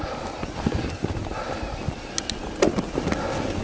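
Electric mountain bike rolling over a rooty, rocky dirt trail: a steady tyre rumble with irregular knocks and sharp clicks as the wheels hit roots and rocks and the bike rattles.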